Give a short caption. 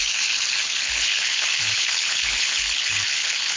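Fish frying.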